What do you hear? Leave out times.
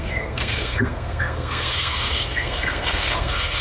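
Metal turning peel scraping and rubbing across the pizza oven's stone floor in repeated short strokes as it is worked under the pizza, with a few light knocks.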